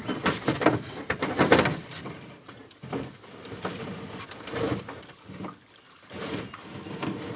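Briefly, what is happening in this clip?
Hoop net being hauled by hand over the side of a metal boat.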